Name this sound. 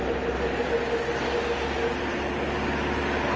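car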